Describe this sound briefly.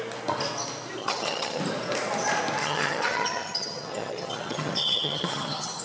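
Echoing gymnasium hubbub during volleyball play: many voices talking and calling out, with frequent sharp thumps of volleyballs being hit and bounced on the wooden floor.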